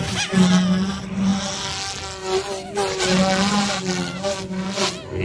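Goosky S2 RC helicopter flying 3D aerobatics: a steady buzz from its motor and rotor blades that rises and falls in pitch again and again as it flips and changes direction.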